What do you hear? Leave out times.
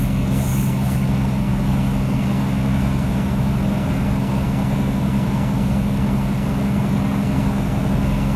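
A British Rail Class 150 Sprinter diesel multiple unit heard from inside while under way. Its underfloor Cummins diesel engine holds a steady low drone over the rumble of wheels on track.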